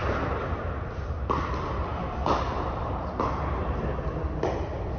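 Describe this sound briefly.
Pickleball paddles striking a hard plastic ball in a rally.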